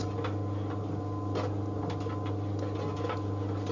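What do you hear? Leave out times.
White Knight C38AW compact reversing tumble dryer running on its cool-down: a steady motor hum with frequent light clicks from the laundry tumbling in the drum.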